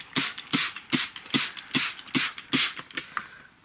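Plastic trigger spray bottle spritzing the soil of a seed tray: a quick, even series of short sprays, about two or three a second, stopping about three seconds in.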